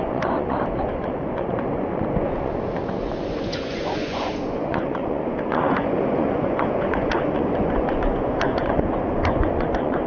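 Heavy rain pouring steadily, with many drops striking the camera as sharp ticks.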